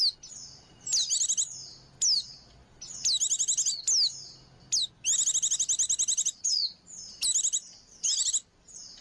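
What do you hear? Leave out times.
White-eye (pleci) calling: rapid high-pitched trills in short bursts, over and over, with quick sweeping chirps between them. This is the call played to lure wild white-eyes.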